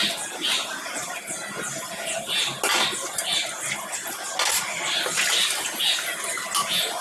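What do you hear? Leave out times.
Stainless-steel dishes and bowls being scrubbed by hand in a steel sink, with irregular sharp clinks and knocks as the pieces strike each other and the sink.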